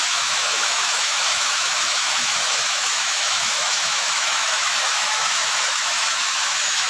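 Heavy rain pouring steadily on trees and plants, an even hiss that eases slightly near the end.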